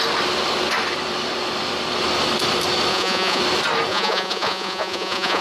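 John Deere 310K backhoe's diesel engine running steadily under load, with several sharp cracks and knocks spread through it as the tree is worked out of the ground.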